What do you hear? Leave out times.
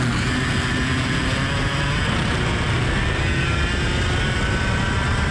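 IAME KA100 100cc two-stroke kart engine at racing speed, its revs climbing on the straights and dropping back into the corners, over and over.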